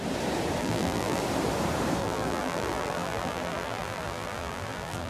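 Small waves breaking and washing up a sandy beach: the surf swells about half a second in, then eases off over the next few seconds.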